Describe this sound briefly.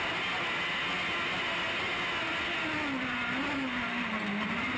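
Onboard sound of an autograss class 8 single-seater race car's engine at racing revs. The engine note holds high.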